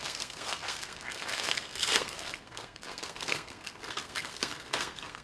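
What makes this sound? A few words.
plastic wrapper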